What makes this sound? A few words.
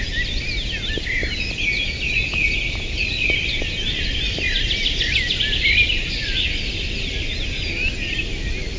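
songbirds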